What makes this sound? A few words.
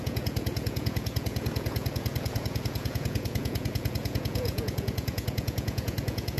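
tubewell engine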